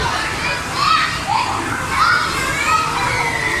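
Background din of children playing: several high children's voices calling out briefly here and there over a steady murmur of crowd noise.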